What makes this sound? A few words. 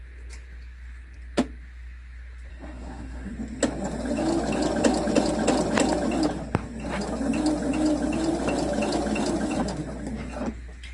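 sewing machine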